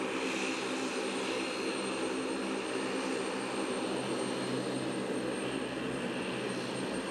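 Jet aircraft engines running steadily, a constant noise with a high whine that neither rises nor falls.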